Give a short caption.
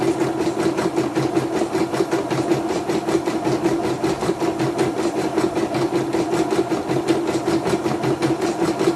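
YOKO portable computerized embroidery machine stitching steadily at a fast even rate. A thin whine runs with it and jumps between pitches in steps.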